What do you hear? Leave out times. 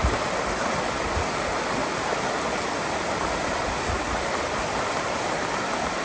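A river's water rushing steadily, an even, unbroken hiss of flowing water.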